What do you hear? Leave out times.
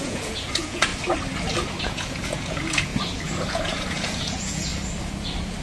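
Small birds chirping in short, scattered calls, with occasional water splashes and sharp knocks as a metal pot is dipped into a shallow stream.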